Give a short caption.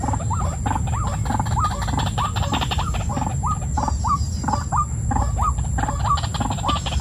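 White-breasted waterhen calling.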